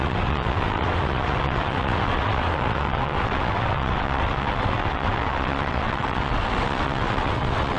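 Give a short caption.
Steady outdoor background roar, even throughout, with no distinct events standing out.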